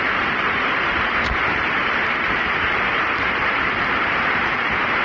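Steady hiss at an even level, with one sharp click about one and a half seconds in.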